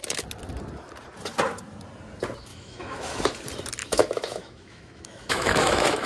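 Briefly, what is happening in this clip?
Brown paper grocery bags and plastic snack packaging rustling and crinkling as groceries are unpacked by hand, with light knocks as items are set down.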